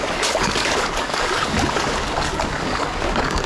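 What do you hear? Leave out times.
Sea water washing and trickling over a rocky shore shelf, with irregular scrapes and knocks of footsteps on the rough rock.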